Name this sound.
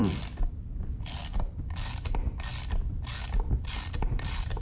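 ratchet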